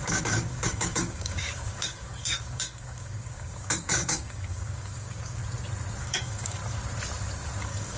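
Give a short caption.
Onions and pepper paste frying in a stainless steel pan with a steady sizzle.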